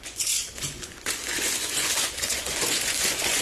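Plastic courier mailer bag crinkling and rustling as it is torn open by hand and a boxed item is pulled out, with many small sharp crackles.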